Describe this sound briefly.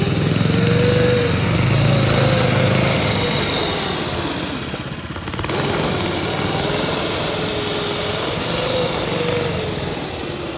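Small snowmobile engines running: a steady low idle close by, with the Yamaha SRX 120 kids' snowmobile's engine rising and falling in pitch as it is ridden around.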